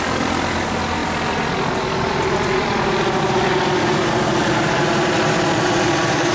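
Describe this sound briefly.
Helicopter flying overhead.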